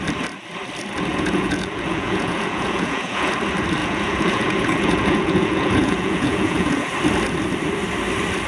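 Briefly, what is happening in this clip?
Steady vehicle engine and road noise, continuous throughout.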